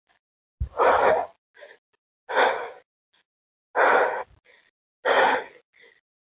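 A person breathing hard from the effort of walking uphill: five faint breaths, about one every second and a half, with near silence between them.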